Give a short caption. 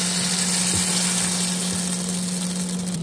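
Rice paper sheets frying in hot oil in a pan: several bursts of sizzling as sheets go into the oil and puff up.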